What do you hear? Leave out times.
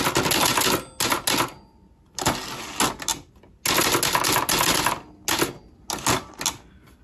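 Brother Charger 11 manual portable typewriter being typed on.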